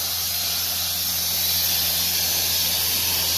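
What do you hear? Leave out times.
Sandblaster nozzle hissing steadily as abrasive media is blasted against a car body's bare steel underside, with a steady low hum beneath it.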